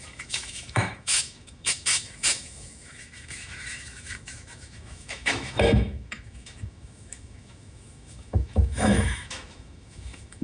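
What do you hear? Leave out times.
Rubber fork gaiters being pushed and rubbed onto a chrome motorcycle fork tube on a workbench: scattered knocks and rubbing as the tube is handled, a few sharp ones standing out.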